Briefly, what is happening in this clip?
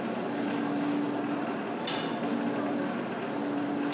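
Steady hum of an improvised pipe-rotating rig and an electric heat gun running.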